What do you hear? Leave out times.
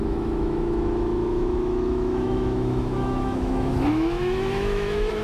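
Mercedes E55 AMG's supercharged V8 pulling hard under full throttle, heard from inside the cabin. Engine pitch climbs steadily and drops at each shift.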